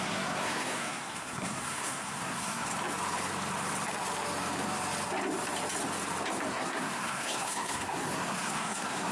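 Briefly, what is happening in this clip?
New Holland 8060 combine harvester's diesel engine running steadily as the machine drives on its tracks.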